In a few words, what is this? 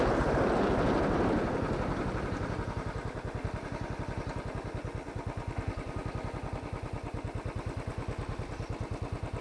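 motorcycle engine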